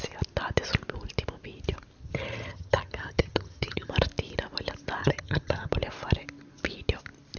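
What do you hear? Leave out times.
A woman whispering close to the microphone, mixed with frequent sharp clicks and scratchy rubbing as a makeup brush and a small tube are worked against the microphone grille.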